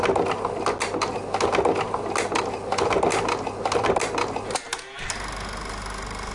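A rapid, irregular clatter of sharp clicks lasting about five seconds. It stops abruptly, leaving only a steady low room hum.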